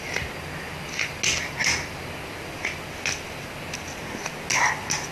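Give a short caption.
A toddler's hands patting and slapping a flat surface: a string of sharp, irregularly spaced taps, a few louder than the rest, with softer shuffling sounds between.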